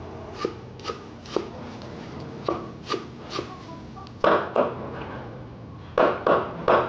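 Kitchen knife chopping herbs and chillies on a wooden cutting board: faint light taps at first, then about six sharp chops, uneven in spacing, in the second half.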